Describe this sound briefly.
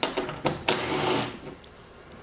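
Cordless power driver with a 10 mm socket spinning bolts out of a car door's inner panel, running in about ten short bursts with brief pauses between them.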